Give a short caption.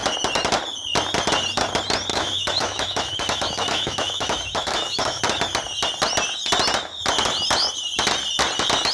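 Ground-launched consumer fireworks going off in a rapid, unbroken string of sharp pops and crackles, with a high wavering whistle running over them.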